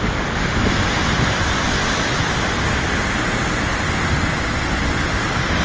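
Waterfall pouring into a rocky gorge: a loud, steady rush of falling white water.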